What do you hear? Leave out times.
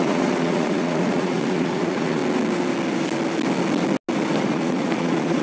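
Car driving at highway speed, heard from inside the cabin: steady road and tyre noise under an engine drone whose pitch shifts slightly now and then.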